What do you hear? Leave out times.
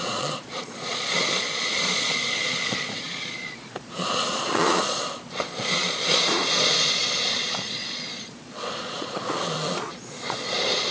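A person breathing close to the microphone.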